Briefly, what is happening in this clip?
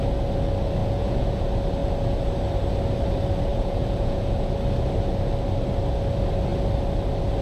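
Cessna 208 Caravan's PT6A turboprop engine and propeller heard from inside the cockpit during final approach and landing.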